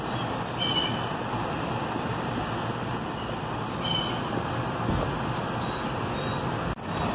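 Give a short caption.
Outdoor summer ambience: a steady high-pitched insect drone over a low hiss, with a few faint bird chirps.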